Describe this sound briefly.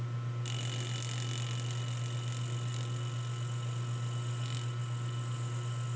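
Metal lathe running with a steady hum while a hand file is held against the spinning aluminium workpiece to knock off its corners.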